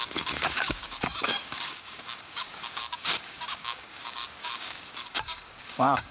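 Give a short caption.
Hand digging tool chopping and scraping into rocky soil and dry leaf litter.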